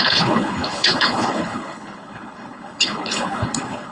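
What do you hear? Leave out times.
A scatter of soft clicks and taps.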